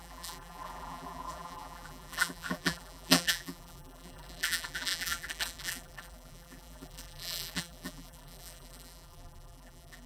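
Small plastic clicks and taps as the opened housing and wiring of a Yongnuo YN-560 speedlite flash head are handled and pressed together, scattered irregularly, with a few sharper clicks about two and a half to three and a half seconds in.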